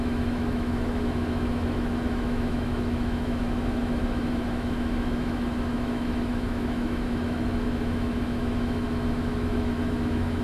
Austin, Crow Ln., Building air-conditioner
USA, Texas, Austin, Building air conditioner, Night, Binaural